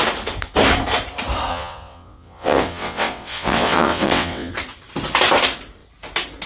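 Footsteps and knocks on piled junk: a string of separate clunks and rattles as someone clambers over scrap metal, stacked window frames and boxes. A sharp knock comes at the very start, and more follow every second or so, bunching up near the end.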